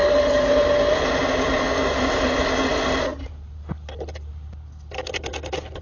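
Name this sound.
lathe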